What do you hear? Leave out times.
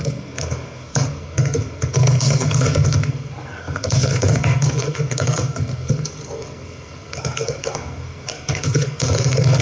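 Typing on a computer keyboard.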